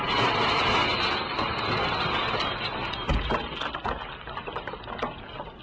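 A car windshield being smashed: a sudden loud crash, then a dense crackle of breaking glass full of sharp clicks, with a heavy thud about three seconds in, dying away at the end.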